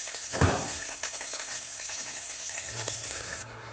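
Fish frying in oil in a steel wok, a faint steady sizzle, with a single knock about half a second in.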